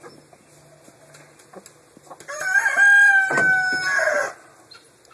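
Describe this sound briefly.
Chickens clucking and calling.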